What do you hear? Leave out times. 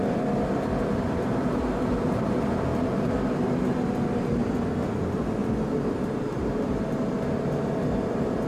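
A BMW E30 325i's 2.5-litre straight-six pulling steadily under load, heard from inside the cabin over road and wind noise.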